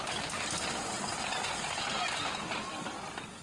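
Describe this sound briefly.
Quarter-scale model streetcar rolling along its track, steel wheels on rail with a steady rumble and a few sharp clicks, with people's voices over it.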